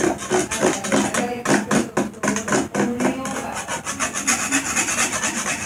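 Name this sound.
rubbing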